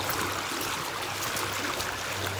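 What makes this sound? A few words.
creek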